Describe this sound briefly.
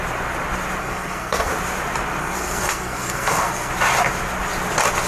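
Food packaging and tableware being handled: a few sharp taps and short rustles.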